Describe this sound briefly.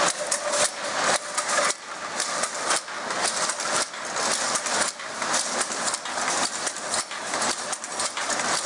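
Crimped wire mesh weaving machine running, a loud, continuous, rapid mechanical clatter as its loom beats steel wire into mesh.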